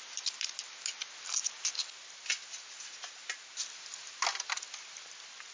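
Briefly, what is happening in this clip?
Small sharp clicks and clinks as a spoon scrapes stuffing into snail shells and the stuffed shells are set down on a metal steamer plate.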